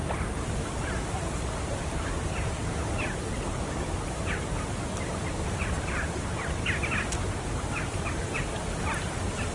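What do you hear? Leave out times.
Greater white-fronted geese calling.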